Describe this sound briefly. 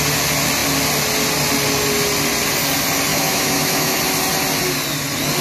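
Electric drill boring into a wooden lamp base with a twist bit.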